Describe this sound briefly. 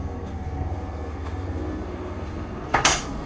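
Metal knives and tools clinking as they are laid into a plastic cutlery tray in a kitchen drawer.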